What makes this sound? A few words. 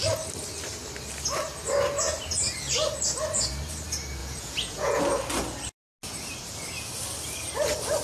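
animal calls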